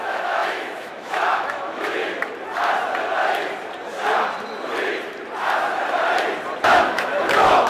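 A large crowd of protesters chanting slogans together, the sound swelling and falling in a steady rhythm about once every second and a half. It gets louder near the end.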